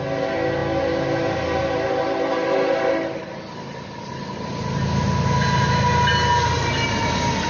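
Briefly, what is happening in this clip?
CSX freight train passing.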